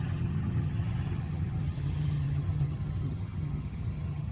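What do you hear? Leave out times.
Loaded dump truck's diesel engine running as the truck drives slowly across a field.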